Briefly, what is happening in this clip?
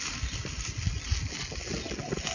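Sausages sizzling on a gas grill, a steady crackling hiss of fat spitting on the hot grates.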